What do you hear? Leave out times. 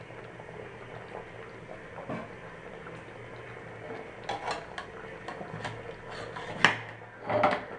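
A metal spoon knocks and clinks against the rim and sides of an aluminium pressure cooker while bottle gourd pieces are stirred inside. It comes as an irregular string of sharp knocks, in two spells after a quiet start, over a low steady hum.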